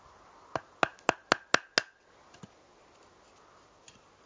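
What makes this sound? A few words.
wood knocking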